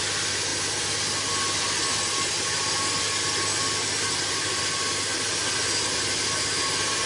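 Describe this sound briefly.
Home-built log bandsaw sawmill running as its blade rips lengthwise through a large log: a steady, unbroken machine noise with a low hum under it.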